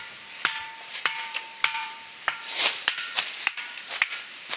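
A large boulder struck repeatedly with a hand-held stone, each knock ringing on with a clear tone. The knocks come about two a second, quickening a little past the middle.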